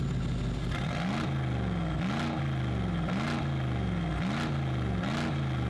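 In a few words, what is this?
car exhaust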